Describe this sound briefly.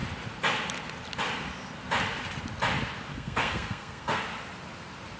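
Wind buffeting the microphone outdoors, a fluctuating low rumble.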